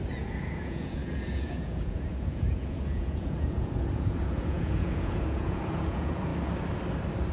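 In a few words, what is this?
rooster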